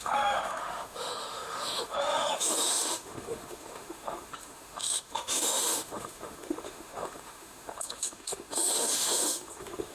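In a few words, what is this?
noodle slurping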